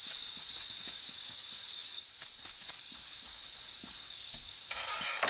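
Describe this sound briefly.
Crickets chirping steadily in an evenly pulsing high trill.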